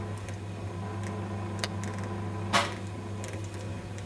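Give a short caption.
Electric potter's wheel running with a steady low hum while a goblet is thrown.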